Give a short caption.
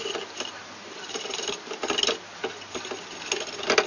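A brush and fingertips working over the pitted steel shell of a helmet: quick scratchy dabbing and rubbing, broken by irregular sharp clicks and taps.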